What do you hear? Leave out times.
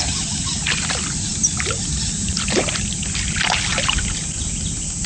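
A hooked crappie splashing and sloshing at the water's surface as it is reeled toward the boat, in a string of short, sharp splashes.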